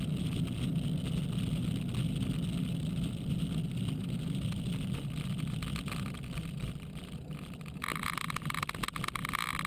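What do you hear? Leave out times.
Steady wind rush and road noise on a bicycle-mounted action camera while riding.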